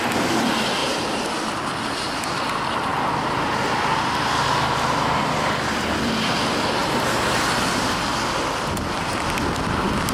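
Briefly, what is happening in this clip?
A freight train's loaded coal hopper wagons rolling steadily past beneath a bridge, giving a continuous rumble of wheels on rail with a few sharp clicks.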